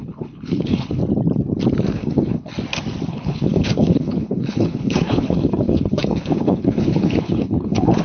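Wooden outrigger boat under way through choppy sea: a steady, dense rumble of the boat and rushing water, with wind buffeting the microphone.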